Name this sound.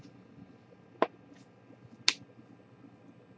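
clicks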